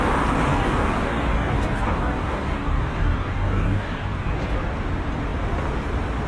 soundwalk between westphalweg and ullsteinstraße
the city, the country & me: september 4, 2013
Berlin, Germany, 4 September 2013, 11:25